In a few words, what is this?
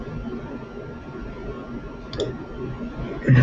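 computer mouse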